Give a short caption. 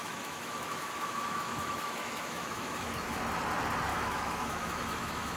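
2005 GMC Sierra 2500HD's Vortec gasoline V8 idling steadily, with a thin steady whine over the idle.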